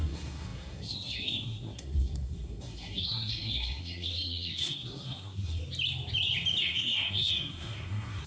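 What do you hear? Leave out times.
Small birds chirping in runs of quick, falling notes over a steady low rumble.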